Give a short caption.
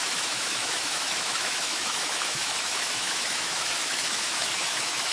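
Waterfall pouring into a pool: a steady, unbroken rush of falling water, more hiss than rumble.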